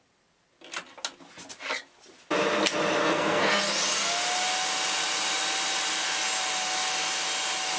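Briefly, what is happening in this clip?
A few knocks.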